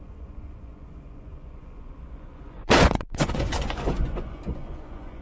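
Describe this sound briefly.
A low steady rumble from the idling patrol car and traffic.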